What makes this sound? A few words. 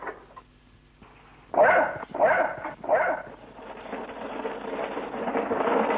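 dog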